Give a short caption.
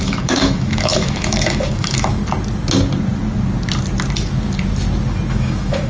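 A wire mesh strainer scooping par-boiled rice out of boiling water and tipping it into a steel pot, with scattered metal clinks and knocks against the pot rims and brief spells of rice and water dropping. A steady low hum runs underneath.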